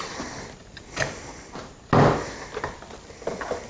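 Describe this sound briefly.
Hacksaw cutting through a Minn Kota trolling motor's composite shaft.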